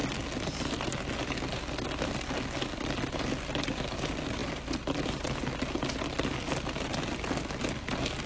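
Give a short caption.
Steady rain drumming on the roof and windows of a car, heard from inside the cabin.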